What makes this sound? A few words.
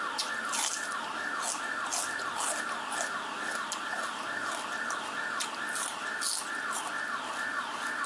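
siren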